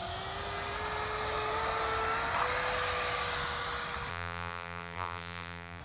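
Electric ducted fans of a Freewing F-15 Eagle RC jet whining on the takeoff roll, rising in pitch as the throttle comes up. The sound swells to its loudest about two and a half seconds in, then fades as the jet gets away.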